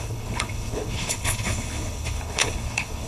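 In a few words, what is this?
clicks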